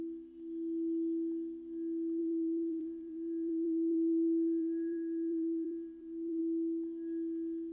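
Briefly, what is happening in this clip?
Two clear crystal singing bowls sung by wands circling their rims: a sustained hum of two low tones held together, the upper one pulsing in a slow wobble while the overall sound swells and dips.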